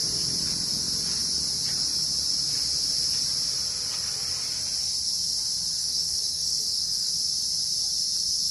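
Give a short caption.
Steady, high-pitched chorus of insects.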